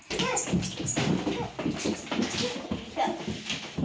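Young children imitating puppies, making dog-like noises as they scramble after a ball, mixed with excited chatter.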